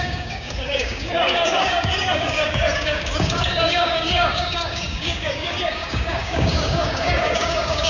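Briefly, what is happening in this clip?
A basketball bouncing on a hardwood gym court during live play, with players' and bench voices calling out.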